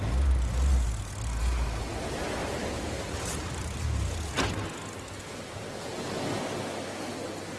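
An open jeep's engine rumbling as it drives over rough rocky ground, over the steady wash of waves on the shore. The engine rumble stops about four and a half seconds in, close to a single sharp click.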